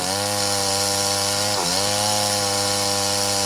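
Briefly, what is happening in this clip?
Stihl MS 381 two-stroke chainsaw running under load, rip-cutting lengthwise along the grain of a large red meranti log.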